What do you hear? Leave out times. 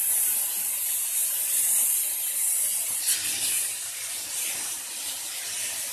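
Single-side tarpaulin welding machine running: its ring blower and welding heads give a steady high hiss, louder in stretches.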